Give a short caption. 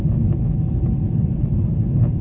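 Steady low rumble of cabin noise inside a Boeing 777-300ER in flight: its GE90 engines and the airflow over the fuselage heard through the cabin wall.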